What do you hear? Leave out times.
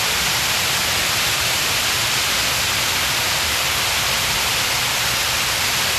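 Steady rushing hiss of moving water from a water feature in a pond, with no breaks or separate events.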